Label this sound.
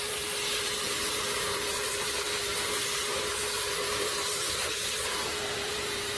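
shop vac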